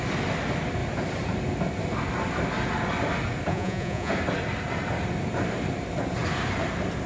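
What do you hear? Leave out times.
ERP 900 fridge-compressor cutter running, a compressor's sealed steel shell spinning in its chuck against the cutter as the shell is sliced open: a steady, loud mechanical din of rattling and metal grinding with a faint held tone.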